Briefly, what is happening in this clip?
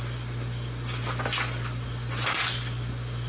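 Pages of a paper instruction booklet being turned and handled: a few short rustles.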